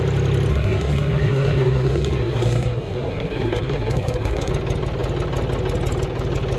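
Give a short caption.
John Deere diesel tractor engine running steadily.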